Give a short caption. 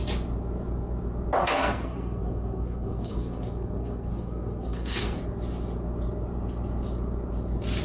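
Dry onion skin being peeled off by hand: short, scattered papery crackles and rustles.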